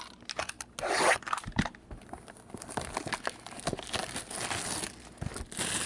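Clear plastic shrink-wrap being torn and pulled off a sealed box of trading cards, crinkling and ripping in irregular rasps, loudest about one and a half seconds in and again near the end.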